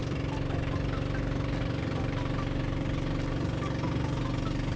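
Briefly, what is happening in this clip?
An engine running steadily at an even speed, a constant low drone that does not change.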